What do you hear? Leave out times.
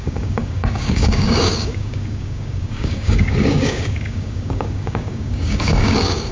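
Cross-stitch needle and embroidery thread being pulled through 11-count fabric.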